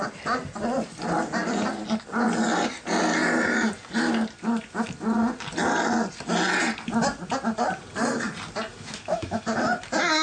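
A litter of 19-day-old Great Dane puppies playing, making many short puppy growls and squeaky calls one after another. Near the end one puppy gives a loud cry that falls in pitch.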